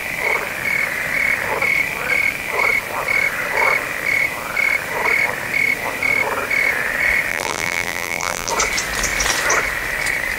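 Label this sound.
frogs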